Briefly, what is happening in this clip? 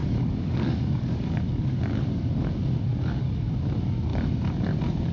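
Motor vehicle running: a steady low rumble, with faint ticks and rattles over it.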